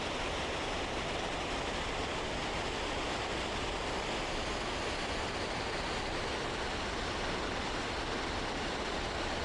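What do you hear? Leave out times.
Koosah Falls, a waterfall on the McKenzie River, giving a steady, unbroken rush of falling water.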